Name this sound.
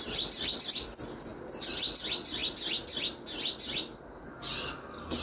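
bird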